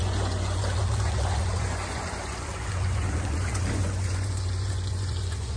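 Tow vehicle's engine running steadily as a boat trailer with an aluminium jon boat is hauled up a launch ramp, with water pouring and draining off the hull and outboard.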